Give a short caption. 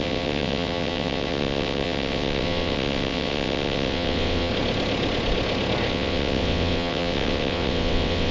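Engine idling steadily.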